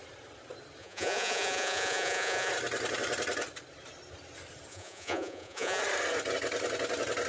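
A power tool running in two bursts of fast, even rattling. The first starts about a second in and stops near the middle; the second follows a sharp knock and starts near the end. A steady low hum runs underneath.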